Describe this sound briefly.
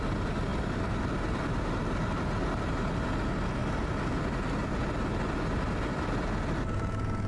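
Helicopter in flight heard from inside the cabin: a loud, steady drone of engine and rotor with a faint high whine over it.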